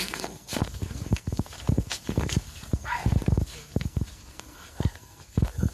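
Footsteps of a person walking across grass and bare earth, about two steps a second, irregular.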